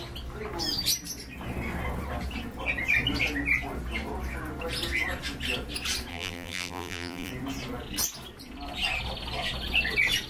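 Pet birds chirping and squawking, over scratching and rustling clicks as a hoopoe moves about in a plastic basin of mealworms. A high trilled call sounds over the last few seconds.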